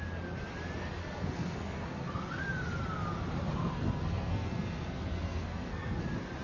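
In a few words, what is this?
siren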